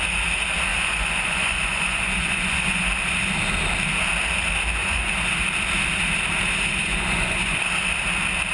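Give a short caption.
Motorcycle cruising at steady highway speed, heard through a camera mounted on the bike: a constant rush of wind and road noise with a deep rumble underneath, unchanging throughout.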